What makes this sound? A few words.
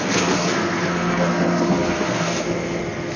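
engine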